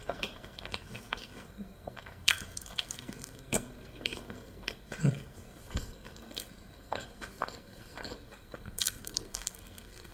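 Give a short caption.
Close-miked chewing and biting of a pizza slice with a crunchy base: irregular crunches, sharp mouth clicks and wet smacks.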